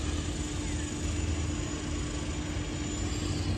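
Steady engine hum over a low rumble, as of a motor vehicle running nearby.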